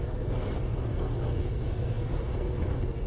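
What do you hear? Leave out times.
Steady loud rumble of wind and road noise on a handlebar-mounted camera on a moving bicycle, with a few light clicks.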